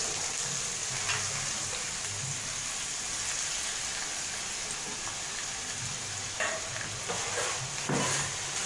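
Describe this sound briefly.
Thin-cut potatoes dropped into hot oil in a kadai.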